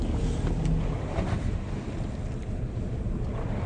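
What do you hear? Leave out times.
Wind buffeting the microphone and sea noise aboard a fishing boat, with the boat's engine running steadily underneath.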